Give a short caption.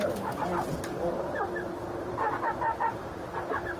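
Chickens clucking and giving short calls in quick little groups.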